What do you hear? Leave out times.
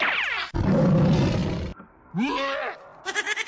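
Recorded lion roar: a rising call.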